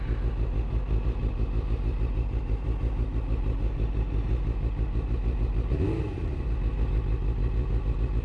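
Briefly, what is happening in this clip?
Suzuki GSX-R inline-four sport bike engine idling with a pulsing beat.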